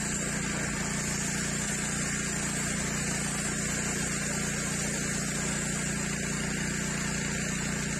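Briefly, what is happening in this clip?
Pressure washer running steadily, its motor humming under the hiss of the water jet blasting the concrete paving.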